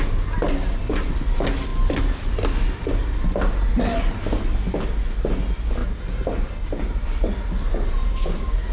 mettmann, kreuzstrasse, schritte, glocken
schritte in kleiner gasse auf steinpflaster, mittagsglocken der st. lambertus kirche
soundmap nrw: social ambiences/ listen to the people - in & outdoor nearfield recordings